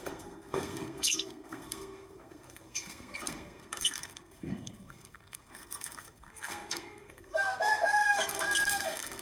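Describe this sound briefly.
Lovebirds calling.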